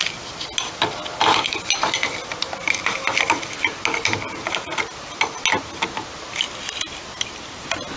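Irregular metal clicks, clinks and short scrapes of hand tools working at the stuck top ring of an aluminium Amal monoblock carburetor clamped in a bench vise. The ring is barely moving. The clicks thin out near the end, with one last sharp click.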